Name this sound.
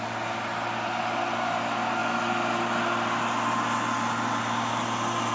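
crop sprayer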